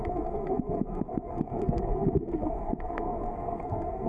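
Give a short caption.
Muffled underwater sound picked up by a camera in the water: a steady droning hum over low, swelling rumbles of moving water, with scattered small clicks.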